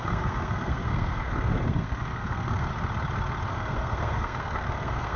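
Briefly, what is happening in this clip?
An engine idles steadily.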